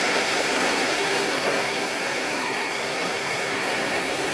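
Tineco Pure One S12 cordless stick vacuum running steadily with its power brush head on a wood floor: a high motor whine over a steady rush of air.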